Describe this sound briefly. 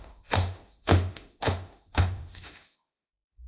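Thick slime being stretched, poked and squeezed by hand, giving a long run of sharp wet pops and crackles, with a soft low thudding from the handling underneath.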